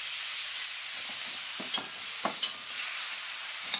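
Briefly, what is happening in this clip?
Vegetables sizzling in a hot wok as liquid is poured in to help them steam, with a utensil scraping and knocking against the wok as they are stirred.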